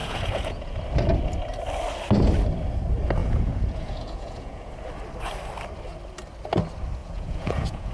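Stunt scooter wheels rolling on concrete ramps, with a sharp clack about two seconds in and a few smaller knocks later as the deck and wheels hit the concrete.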